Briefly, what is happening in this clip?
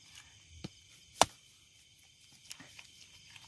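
Dry wood being broken and chopped for firewood.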